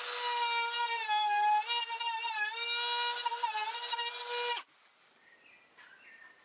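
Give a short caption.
Cordless trim router running at high speed, a steady whine whose pitch dips as the bit cuts along the wood edge, in three passes with pauses between.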